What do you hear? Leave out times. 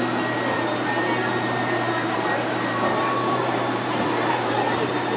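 Build-a-Bear stuffing machine running steadily, its blower pushing fiberfill through the nozzle into a plush toy, with a constant low hum under the rushing air.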